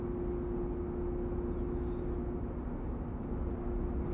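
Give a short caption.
Truck engine and road noise while driving at a steady speed: a constant low rumble with a steady droning hum.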